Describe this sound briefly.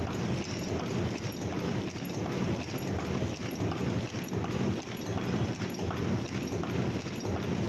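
Automatic paper cup making machine running while forming cups: a rapid, steady, rhythmic mechanical clatter.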